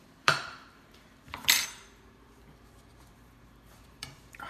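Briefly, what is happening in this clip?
Chef's knife and ceramic plate clinking as a cooked potato is cut open on the plate: a handful of sharp knocks of metal on china.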